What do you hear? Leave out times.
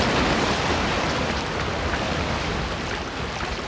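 Ocean waves and wind.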